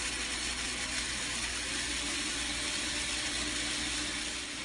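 Small electric blender with a grinder jar running steadily at full speed, grinding a dry mix of Indian barley, almonds, white chickpeas and black seed into powder.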